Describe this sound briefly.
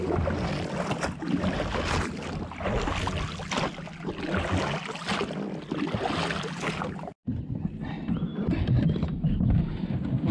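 Oars of an inflatable boat dipping and splashing in lake water, stroke after stroke.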